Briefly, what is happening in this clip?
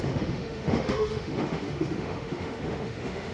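Passenger train running at speed, heard from an open coach doorway: a steady rumble with a fast clickety-clack of wheels over rail joints.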